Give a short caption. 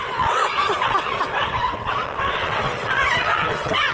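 People laughing and snickering, with short bursts of laughter one after another.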